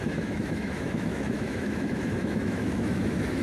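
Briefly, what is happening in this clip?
Freight train of container flatcars and tank cars rolling past at speed.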